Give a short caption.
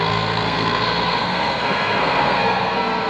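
Kubota tractor's diesel engine running steadily under load while pulling a disc plough through soil, with a slowly wavering whine over the engine note.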